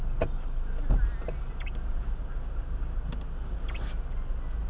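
Car engine idling, heard inside the cabin: a steady low rumble, with a few light clicks and a thump a little under a second in.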